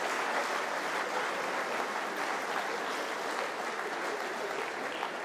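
Audience applauding, dense and steady, slowly fading.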